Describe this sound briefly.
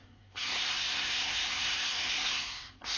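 Parkside PAS 4 B3 4-volt cordless screwdriver, its angle attachment fitted, running free with no load.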